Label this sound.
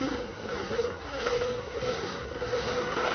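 passenger train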